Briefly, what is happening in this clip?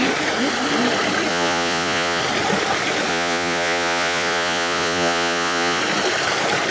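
Steady splashing of running water: a jet spouting from an outdoor tap and falling onto rocks and a stream bed.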